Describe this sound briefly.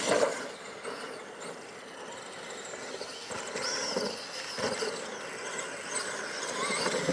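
Radio-controlled monster trucks racing on a dirt track, their motors and drivetrains running with a whine that rises and falls in pitch.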